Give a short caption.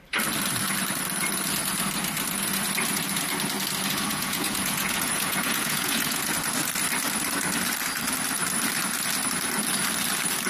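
Horizontal pillow-bag flow-wrap packing machine running while it wraps chocolates: a continuous mechanical clatter of fine, rapid ticking with a thin steady high whine.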